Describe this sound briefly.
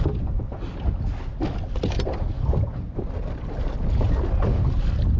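Wind buffeting the microphone in a heavy, uneven rumble, with water slapping against the side of a small fishing boat and scattered light knocks.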